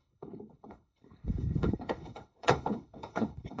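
Plastic front cover panel of a NIU N1S electric scooter being pressed and knocked into its clips: a run of plastic knocks and clunks, the loudest a sharp snap a little under three seconds in.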